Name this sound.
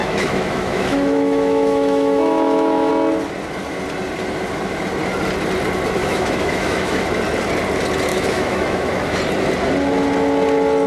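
train horn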